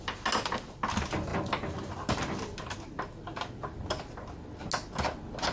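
Irregular small metallic clicks and ticks of a screwdriver turning out screws on the metal frame at the back of an all-in-one PC, taking off the stand.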